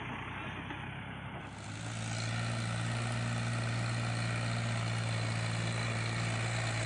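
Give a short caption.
Powertrac farm tractor's diesel engine running steadily while pulling a trailer of sand.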